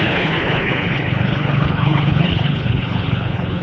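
A road vehicle driving past close by and fading away, its tyre and engine noise dying down gradually while a low engine hum carries on.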